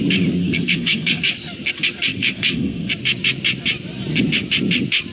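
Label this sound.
animal call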